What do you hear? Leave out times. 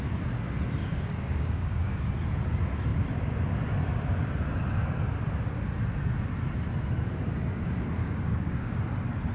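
Low, steady rumble of a Cessna Citation CJ2+ business jet's two rear-mounted Williams FJ44 turbofans as the jet climbs away after takeoff.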